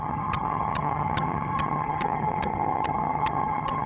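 Sirens sounding on two steady tones at once, their pitch sagging slightly, with a sharp click a little more than twice a second.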